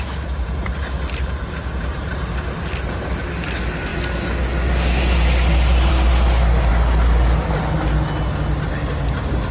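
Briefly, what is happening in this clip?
Diesel engines of two GE freight locomotives rumbling steadily as they pull a train slowly past, growing louder as they come close. Occasional short clanks are heard.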